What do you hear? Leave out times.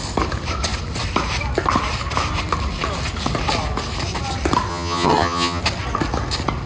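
Tennis rally on a hard court.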